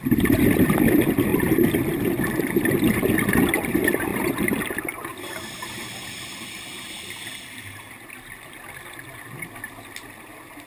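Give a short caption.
Scuba diver breathing through a regulator underwater.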